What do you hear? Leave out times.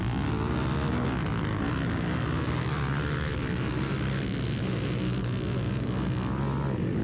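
Several small ATV engines running and revving together, their pitches rising and falling over one another.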